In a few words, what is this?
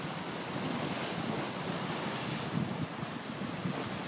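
waves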